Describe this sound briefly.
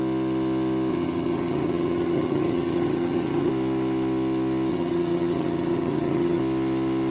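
Fuel-injected GY6 171cc single-cylinder scooter engine at full throttle.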